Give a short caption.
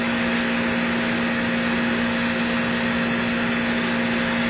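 A steady low machine hum over an even hiss.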